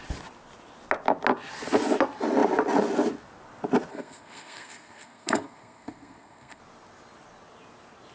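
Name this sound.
ratchet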